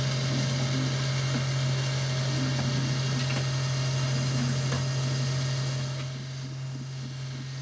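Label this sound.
laser engraver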